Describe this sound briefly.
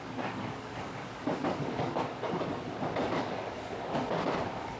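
Enshu Railway electric train set 2007F running along the elevated line, heard from inside the front car: a steady rumble of the train under way.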